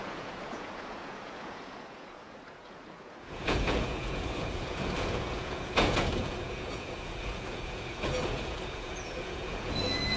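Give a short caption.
Electric commuter train pulling into a station.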